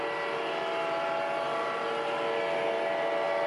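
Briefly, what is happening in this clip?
Model diesel locomotive's sound-system horn held in one long steady chord over the noise of the running train. The horn comes from the Proto-Sound 2.0 sound system of an MTH Premier Norfolk Southern GP35.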